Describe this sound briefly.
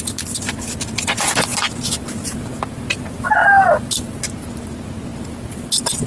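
Soft, sparse clicks and rattles of plastic Lego bricks being handled and snapped together.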